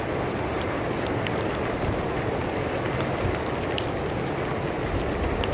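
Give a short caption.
Steady rushing of strong wind and rain, with scattered sharp ticks.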